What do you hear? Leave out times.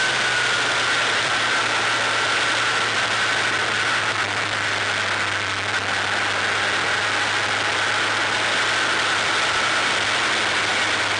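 Formula 2000 open-wheel race car's engine running at speed, heard from an onboard camera, with its pitch dipping and rising gently over a steady rush of noise.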